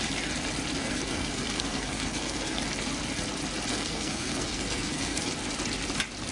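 Chicken pieces simmering in a broth-and-vinegar sauce in a large skillet, a steady sizzling bubble that holds an even level as the glass lid comes off. A light click near the end.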